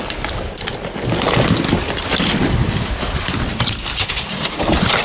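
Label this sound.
branches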